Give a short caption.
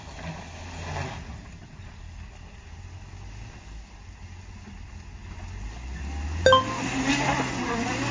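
Suzuki Carry pickup's engine labouring as the truck crawls through deep mud.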